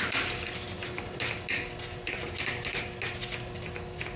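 A scattered series of light clicks and taps, loudest right at the start, from the aluminium extension housing being handled and seated against a T5 transmission case.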